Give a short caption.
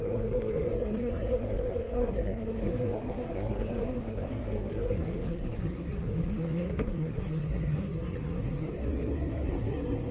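BMW S1000RR's inline-four engine running at highway cruising speed, its note rising and falling gently with the throttle.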